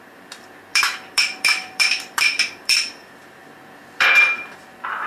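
A metal spoon tapped against the rim of a cooking pan: six quick ringing clinks, about three a second, then one louder clink with a brief ring about three quarters of the way in.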